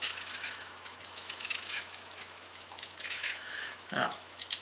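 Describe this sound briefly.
Potatoes being peeled by hand: a run of faint, irregular scraping and small clicks of the blade against the skin.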